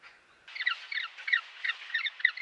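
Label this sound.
animals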